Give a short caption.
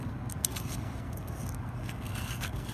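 A knife and metal spoon cutting and scraping the flesh out of a halved green tomato: irregular small clicks and wet scrapes.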